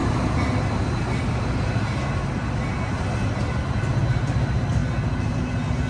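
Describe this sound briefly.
Metra diesel locomotive running past close by.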